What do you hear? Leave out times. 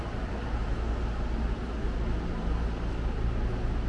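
Steady low rumble of vehicle running noise, with a low hum underneath and no distinct events.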